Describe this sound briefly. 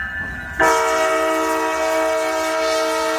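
Canadian Pacific diesel locomotive sounding its multi-chime air horn in the grade-crossing pattern.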